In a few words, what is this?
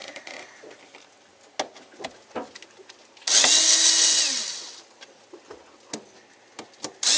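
cordless drill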